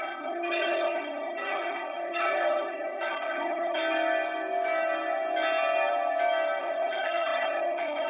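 Church bells ringing in a steady, continuous run of strokes, about three strokes every two seconds, each bell's tone ringing on under the next.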